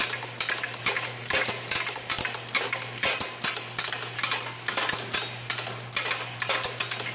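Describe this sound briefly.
Automated parts-feeding and handling machine running: a dense, rapid clatter of parts and actuators with a steady low hum underneath.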